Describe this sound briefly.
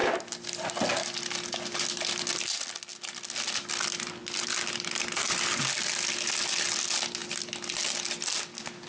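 Clear plastic packaging bags and wrap crinkling and rustling in the hands, in irregular handfuls with scattered sharper crackles, over a faint steady hum.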